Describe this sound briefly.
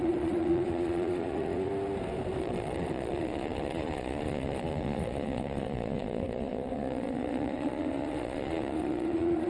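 Dwarf race car's motorcycle engine at racing speed, heard from the car's roof. Its pitch climbs steadily down each straight.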